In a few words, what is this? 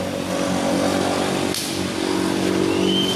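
vehicle engine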